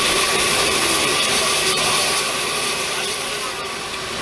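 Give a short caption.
Peppercorn A1 steam locomotive 60163 Tornado standing in steam, giving a steady hiss with a low hum.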